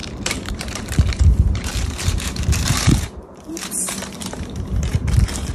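Plastic wrapping crinkling and crackling in irregular clicks as it is handled and pulled off metal lamp arms, with a few dull knocks of the parts about one to three seconds in.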